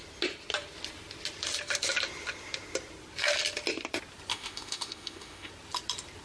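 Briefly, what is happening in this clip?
Scattered clinks, taps and handling knocks of small household objects.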